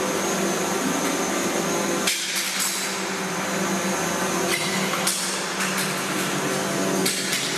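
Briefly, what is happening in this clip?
Small quadcopter drone hovering, its propellers giving a steady buzzing hum.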